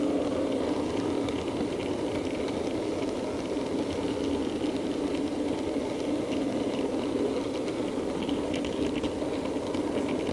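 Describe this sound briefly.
Model diesel multiple unit running along the layout's track, heard from on board: a steady rumble with a few faint clicks as the wheels pass rail joints and pointwork.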